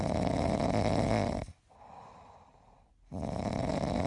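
Sleeping Labrador retriever snoring: two long, rough snores of about two seconds each, with a softer breath between them.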